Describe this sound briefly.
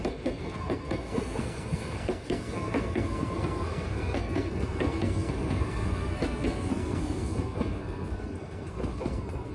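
Kintetsu electric train running on curved track: a rapid, uneven clickety-clack of wheels over rail joints.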